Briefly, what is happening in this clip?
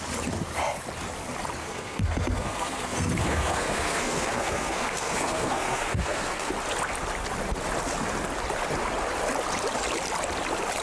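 Shallow river water rushing past a kayak, a steady hiss.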